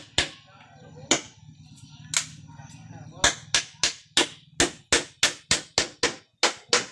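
Hammer blows on green bamboo poles, nailing them to a wooden beam. A few spaced strikes come first, then a quick even run of about three a second from a little before the middle, each with a short ringing tail.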